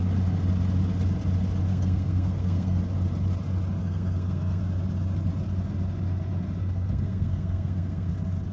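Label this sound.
combine harvester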